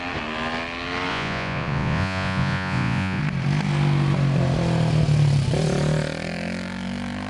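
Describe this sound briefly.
Supermoto motorcycle engine at racing revs, its pitch climbing and dropping with each gear change.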